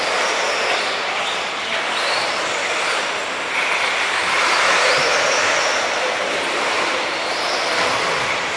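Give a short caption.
Several 1/8-scale electric RC off-road buggies, among them a Tekno EB48, running laps on a dirt track. Their motors and drivetrains whine, rising and falling again and again as the cars accelerate and brake.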